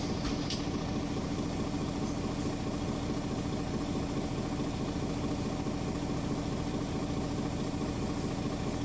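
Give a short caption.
Mercedes-Benz Citaro Facelift G articulated bus's diesel engine heard from inside the passenger cabin.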